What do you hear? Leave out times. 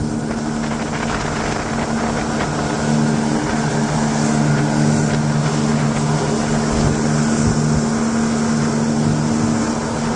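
Motorboat engine running steadily, with wind on the microphone.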